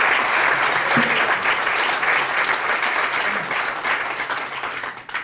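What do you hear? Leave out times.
Audience applauding, many hands clapping densely.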